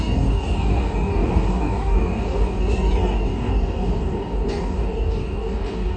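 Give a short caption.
Kawasaki R160 subway train pulling out and moving away down the tunnel.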